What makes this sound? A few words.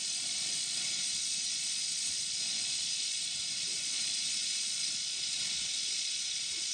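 steam locomotive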